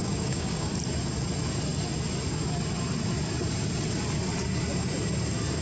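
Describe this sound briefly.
Steady outdoor background noise with a low rumble, with no distinct calls or knocks standing out.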